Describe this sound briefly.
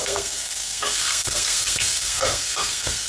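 Raw shrimps sizzling in hot oil in a nonstick wok.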